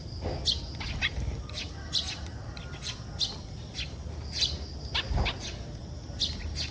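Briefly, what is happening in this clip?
Sparrows chirping at a feeder: many short, high chirps at irregular intervals, over a faint, steady, low background rumble.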